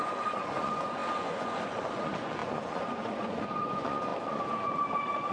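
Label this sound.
steam train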